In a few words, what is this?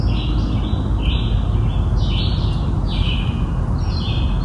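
bird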